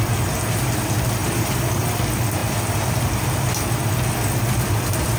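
Filet mignon searing in hot oil in a frying pan: a steady sizzle with a faint pop about three and a half seconds in, over a steady low hum.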